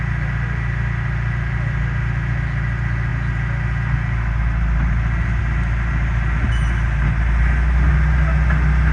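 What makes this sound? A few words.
heavy machinery engine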